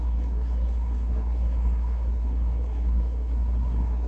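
Steady low hum with a faint thin whine above it, unchanging throughout: background room or equipment noise.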